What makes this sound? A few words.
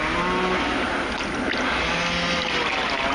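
water splash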